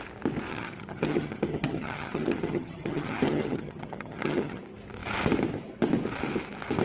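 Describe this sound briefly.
Fireworks display: aerial shells bursting, with a dense, nearly unbroken run of rapid crackling pops and louder bangs among them.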